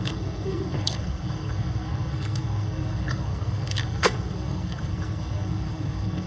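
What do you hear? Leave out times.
Close-up mouth sounds of someone chewing and crunching a meal of duck and rice: scattered sharp clicks and crunches.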